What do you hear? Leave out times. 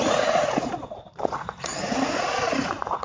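Tamiya Blackfoot RC monster truck's electric motor whining as it revs up and down under throttle, with the tyres churning over gravel.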